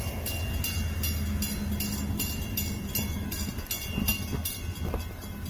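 Railroad grade-crossing warning bells ringing at a steady pace of about three strikes a second, over a steady low rumble. The crossing is activated with the gates lowering: the warning for an approaching train.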